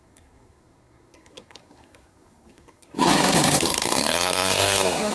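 Redmax EBZ8500 backpack blower's two-stroke engine firing up about two and a half seconds in, after a few faint clicks, and revving up loud. This is the first start after a long no-start, following a reset of the ignition coil's air gap. About two seconds later it stops, its pitch falling as it winds down.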